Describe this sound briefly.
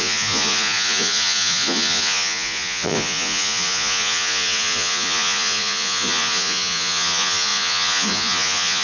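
Electric dog-grooming clipper with a number 10 blade running steadily, buzzing as it clips the coat on a Miniature Schnauzer's head.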